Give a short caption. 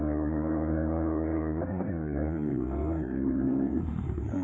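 Dirt bike engine being ridden hard.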